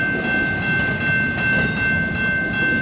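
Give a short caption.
Empty intermodal flatcars of a CPKC freight train rolling past over a level crossing: a steady rumble with occasional clacks of wheels over rail joints. A steady high-pitched ringing tone sounds over it without a break.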